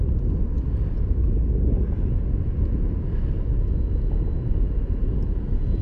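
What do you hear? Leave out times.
Wind buffeting the microphone: a steady low rumble that flickers.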